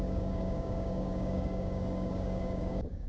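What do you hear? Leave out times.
Chris-Craft cuddy cabin's MerCruiser engine running at steady speed with the boat underway, a steady drone over a rush of wind and water noise.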